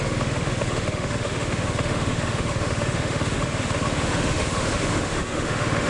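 Small motorbike engine running steadily as the bike rides along, with a fast, even firing pulse and a hiss of wind and road noise.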